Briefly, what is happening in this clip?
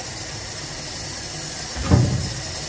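Ceramic pour-over coffee dripper and mug set down on a granite countertop.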